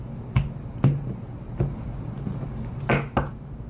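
Oracle cards being shuffled by hand: a handful of separate sharp snaps and taps, the loudest about three seconds in.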